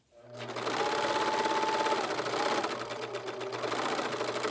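Sewing machine stitching a seam. It starts up just after a brief stop at the beginning and then runs steadily with rapid, even needle strokes.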